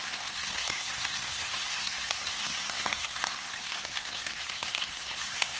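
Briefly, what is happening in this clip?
Mixed vegetables (cauliflower, broccoli, okra, onion and capsicum) sizzling steadily in oil in a non-stick pan, with a few light taps and scrapes as a wooden spatula stirs them.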